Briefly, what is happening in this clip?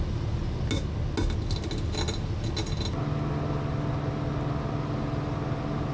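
Light clinks of a glass salt jar and porcelain on a tabletop as boiled eggs are salted and peeled.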